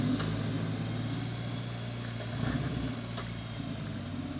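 Suzuki SJ413's 1.3-litre four-cylinder engine running steadily at low revs as the 4x4 crawls over rocks, with a brief swell about two and a half seconds in.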